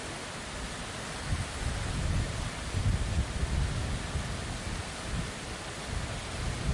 Extremely heavy rain with distant thunder. Recorded from my window at home with H2N. No editing.